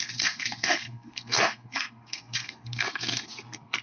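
Plastic trading-card pack wrapper being torn open and crumpled by hand: a quick run of sharp crinkles and rips, the loudest about one and a half seconds in, ending just after four seconds.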